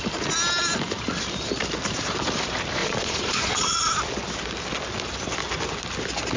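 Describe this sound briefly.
Newborn lambs bleating.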